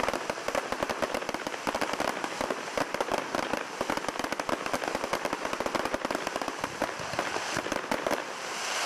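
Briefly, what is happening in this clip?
Fireworks display: a dense barrage of crackling stars, many rapid pops and bangs overlapping without a break.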